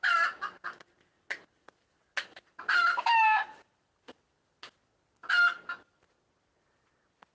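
Chicken calls: a short call about half a second in, a longer, louder one around three to three and a half seconds in, and another short call about five and a half seconds in.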